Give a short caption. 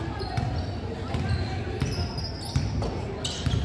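A basketball bouncing repeatedly on a hardwood gym floor during play, heard in the echo of a large gym, with voices of players and spectators throughout.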